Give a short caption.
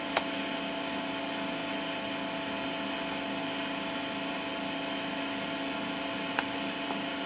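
Steady electrical hum with hiss and a few constant tones, broken by three short sharp clicks.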